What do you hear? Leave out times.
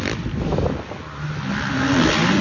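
450-class motocross bikes racing, their engines revving up and down repeatedly as riders work the throttle.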